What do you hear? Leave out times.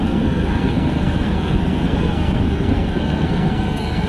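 Steady low rumble of road and wind noise from a moving vehicle.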